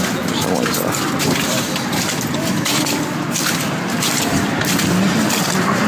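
Footsteps of a person walking through slush on a pavement, a short sharp step sound about every 0.7 seconds over steady outdoor background noise.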